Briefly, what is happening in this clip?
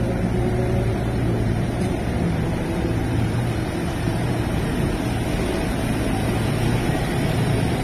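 JR West 225 series electric train standing at a platform with its doors open, its on-board equipment giving a steady low hum.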